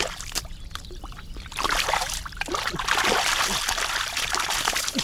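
Splashing and sloshing in shallow muddy water while catfish are caught by hand. There are scattered splats at first, then a heavier, continuous stretch of splashing from about one and a half seconds in that eases off near the end.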